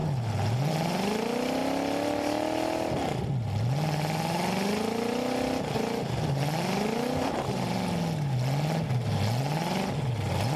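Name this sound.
car engine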